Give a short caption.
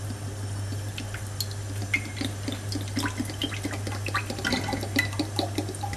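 Cooking oil poured into a stainless steel saucepan, the pour rising in pitch as the pan fills.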